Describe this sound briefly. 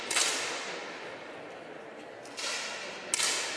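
10 m air pistols firing a competition shot: about seven sharp cracks at irregular intervals, as the finalists shoot one after another. Each crack has a short reverberating tail.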